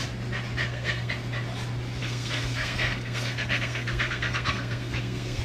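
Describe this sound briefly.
Two Pembroke Welsh corgi puppies play-fighting, with quick panting and many short rasping and scuffling sounds on a blanket. A steady low hum runs underneath.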